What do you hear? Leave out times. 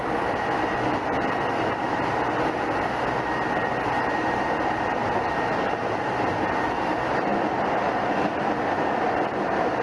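Running noise of a Keisei 3500 series electric commuter train heard from inside the passenger car: a steady rumble of wheels on rail, with a thin high whine wavering in and out.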